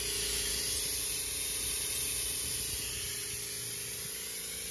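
Compressed-air oil extractor hissing steadily as it draws engine oil up through the dipstick tube into its canister, with a steady tone under the hiss.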